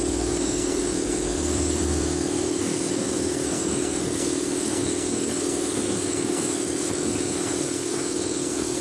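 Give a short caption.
Gravity-feed air spray gun hissing steadily as it sprays paint onto a bus body panel, over a steady machine hum.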